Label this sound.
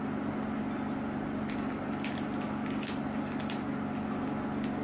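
candy wrapper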